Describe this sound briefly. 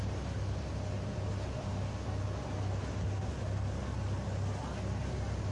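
A passenger boat's engine running steadily with a low, pulsing drone, under the rush of water churned up in its wake.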